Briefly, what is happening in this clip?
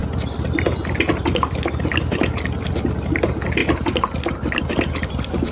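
Oil trickling from a small spout into a glass dish, with many small irregular drips and plops over a low steady hum.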